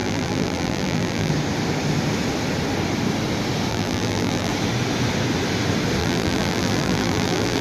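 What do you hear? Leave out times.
Heavy rain pouring down in a steady, even hiss over a flooded street.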